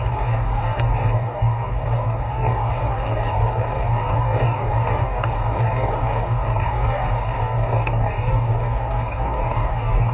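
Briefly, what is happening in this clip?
Wind rushing over a handlebar-mounted GoPro Hero 4 on a moving bicycle, with tyre and road rumble carried up through the handlebars: a loud, steady, low rumble that never lets up.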